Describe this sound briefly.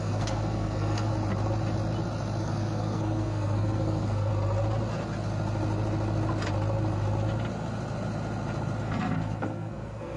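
Tractor diesel engine running steadily.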